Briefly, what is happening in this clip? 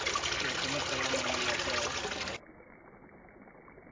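Running water.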